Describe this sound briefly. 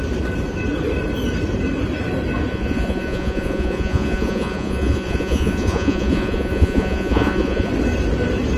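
Freight cars of a passing train rolling by close at hand: a steady rumble and clatter of steel wheels on the rails.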